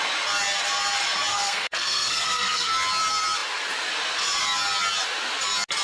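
Angle grinder running steadily with its abrasive disc grinding a rusted steel bar, a gritty hiss with a faint motor whine, easing slightly at moments as the pressure changes. The sound breaks off for an instant about two seconds in and again near the end.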